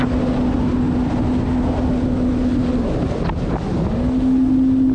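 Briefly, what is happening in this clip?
Jet ski engine running at a steady cruising pitch.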